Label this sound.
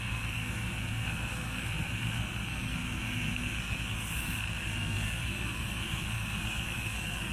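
excavator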